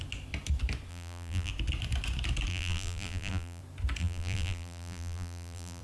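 Typing on a computer keyboard: a quick run of keystrokes, densest in the middle, stopping about four and a half seconds in.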